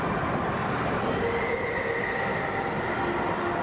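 Steel roller coaster train running along its track: a loud, steady rumble with a few faint high tones over it.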